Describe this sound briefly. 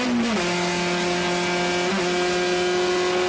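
Fiat 128 racing car's 1100 cc four-cylinder engine at full throttle, heard from inside the cockpit.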